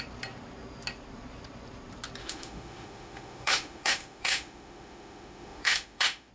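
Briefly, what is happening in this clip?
Small hammer striking the metal housing of a 1998 LG FW-1621 wall-fan motor.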